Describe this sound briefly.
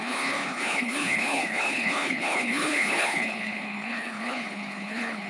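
Nitro engine of a Team Associated MGT 3.0 radio-controlled monster truck running, its buzzing pitch rising and falling with repeated throttle blips and short runs of revving.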